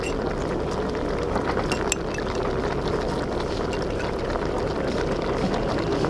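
Shell-out seafood sauce boiling and sizzling in a large steel wok as cornstarch slurry is poured in from a mug, a steady bubbling hiss with a few light clinks of the ladle against the wok.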